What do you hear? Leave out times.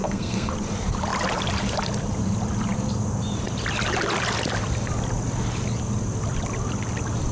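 Steady flow of shallow river water around a wading angler, with a few brief swishes and knocks from stripping and casting fly line.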